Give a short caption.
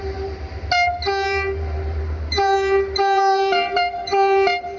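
Diesel locomotive 64-1000-0 sounding its two-tone horn again and again in a rhythmic show of short and long blasts, switching between a low and a higher note and sometimes sounding both together. The low rumble of the approaching train runs underneath.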